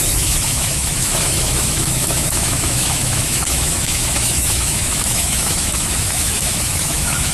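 Steady outdoor background noise: an even high hiss over a low rumble, with a couple of faint ticks about three and a half seconds in.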